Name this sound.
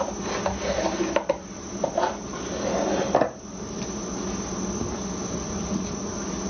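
woodworking handling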